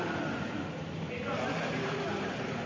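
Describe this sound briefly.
Indistinct voices, likely a child's among them, carrying across a swimming pool over a steady wash of splashing water.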